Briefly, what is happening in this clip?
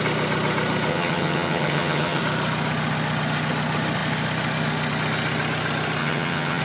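Rover 25's 1.4-litre K-series four-cylinder petrol engine idling steadily.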